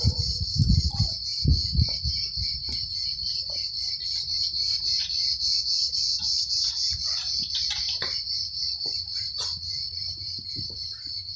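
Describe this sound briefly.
Steady, shrill chorus of insects, a continuous high-pitched drone with a fine rapid pulse.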